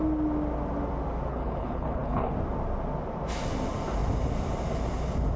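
Inside an Odakyu 1000 series electric train as it comes to a stop: a steady low rumble, with the traction motors' whine falling and fading out in the first second. About halfway in, compressed air hisses for about two seconds, then a small knock.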